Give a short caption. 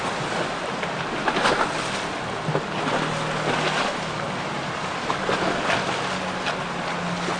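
Motorboat engine running with a steady low hum under rushing water and wind on the microphone.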